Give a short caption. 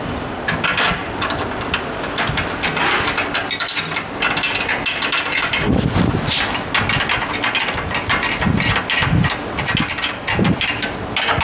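A metal elevator landing-sill profile being handled and set onto steel wall brackets.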